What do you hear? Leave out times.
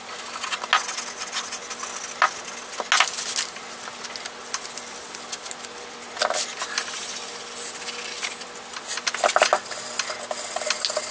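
Cloth rubbing a light coat of hardwax oil onto bare hardwood by hand: a faint, irregular rubbing and scratching.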